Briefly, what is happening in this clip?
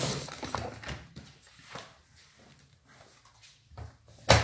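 Paper being handled and cut on a sliding-blade paper trimmer.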